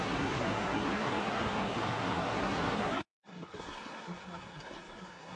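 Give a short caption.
Snowmelt stream rushing: a steady, loud hiss of running water.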